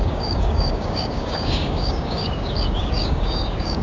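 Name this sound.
outdoor ambience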